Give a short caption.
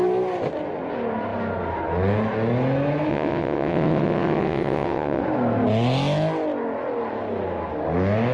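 A car engine revving hard while the car does donuts.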